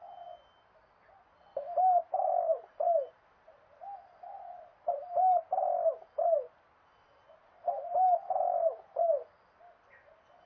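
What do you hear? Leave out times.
Zebra dove (Geopelia striata) cooing.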